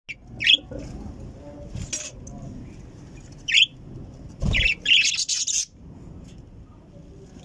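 Budgerigar chirping: several short, sharp chirps, with a denser run of chirps about four and a half seconds in.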